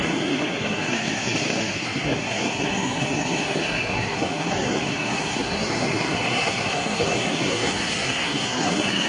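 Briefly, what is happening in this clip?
F/A-18C Hornet jet engines running.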